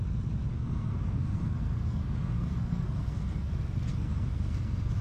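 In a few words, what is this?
ATV engine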